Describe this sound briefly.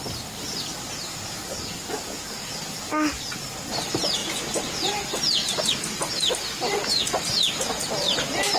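Farmyard chickens clucking and calling, with a dense flurry of short, high, quickly falling chirps over a steady high insect drone.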